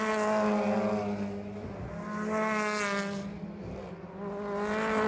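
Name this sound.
race car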